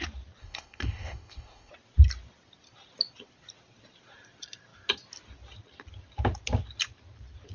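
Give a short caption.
Close-miked chewing and biting of a person eating rice and fried chicken with his hands, in irregular runs of sharp clicks and low thumps with short pauses.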